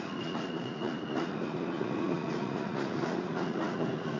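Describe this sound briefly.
An R160 subway train pulls out of an elevated station. Its traction motors give a whine that jumps up in pitch in steps as it gathers speed, and its wheels click over the rail joints.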